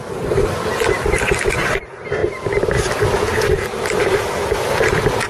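Distant personal watercraft engine droning steadily at high revs as it drives a flyboard's water jet, with wind rumbling on the microphone.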